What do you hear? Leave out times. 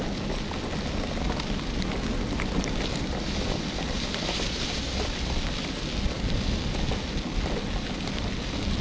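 Wind noise on the microphone of a camera mounted on a moving bicycle, with the tyres rolling over a gravel road and scattered small clicks and rattles.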